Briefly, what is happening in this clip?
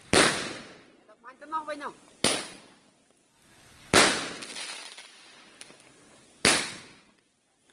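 Seven-shot Roman candle firing its shots one at a time.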